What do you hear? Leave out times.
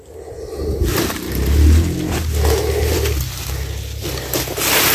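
Footsteps through dense ferns and undergrowth, with fronds and leaves rustling and brushing against the walker.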